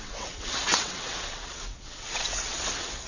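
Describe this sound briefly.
Rustling of a padded winter jacket and handling noise as an ice angler pulls a fish up through the hole hand over hand.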